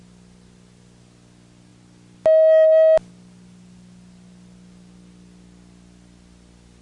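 Steady electrical hum on the soundtrack of an old film-to-video transfer, cut by a loud, steady, single-pitched beep lasting under a second a little before the middle. The beep comes with a tape-tracking glitch in the picture.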